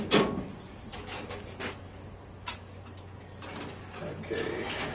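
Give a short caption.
Wire cutters snipping and clicking on wires inside a furnace's sheet-metal cabinet, with scattered sharp clicks and knocks of tools and metal being handled.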